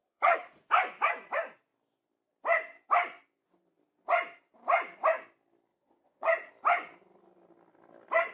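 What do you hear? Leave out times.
A spaniel barking repeatedly in quick bursts of two to four sharp barks, alarm-barking at a blimp passing overhead.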